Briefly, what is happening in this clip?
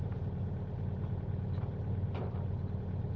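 An engine idling steadily nearby, a low even drone.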